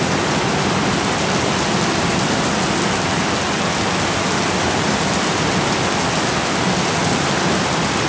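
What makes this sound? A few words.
rain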